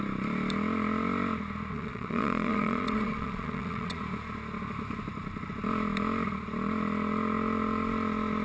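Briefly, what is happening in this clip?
2006 Honda CRF250R's single-cylinder four-stroke engine running under load, its pitch rising and falling over and over as the throttle is opened and closed on the trail. Scattered sharp clicks are heard over the engine.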